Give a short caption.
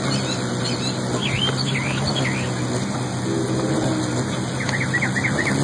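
Hummingbird at a feeder giving faint, high, squeaky chittering chips in short quick runs, several times over, above a steady low hum.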